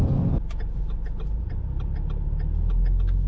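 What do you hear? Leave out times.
A car running with a steady deep rumble.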